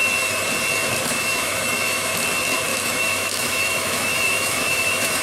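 Electric hand mixer running steadily, its beaters whipping powdered whipped-cream mix in a stainless steel bowl as the cream stiffens; a steady motor hum with a thin high whine.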